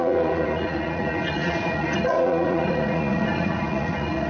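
Union Pacific diesel locomotive sounding its air horn in two short blasts, one at the start and one about two seconds later, over the steady running of the train.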